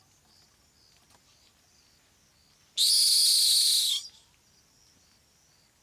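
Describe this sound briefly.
Rock hyrax calling: two long wailing cries with a clear pitch.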